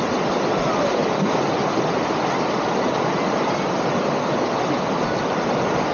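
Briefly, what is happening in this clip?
River water flowing steadily over a shallow, rocky bed: an even, unbroken rush.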